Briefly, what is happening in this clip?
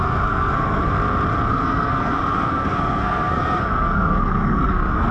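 Onboard audio of a 305 sprint car's V8 engine running continuously on track, its pitch wavering with the throttle.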